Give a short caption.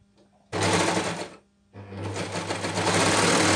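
Overlocker (serger) stitching the short seam of a jersey neckband.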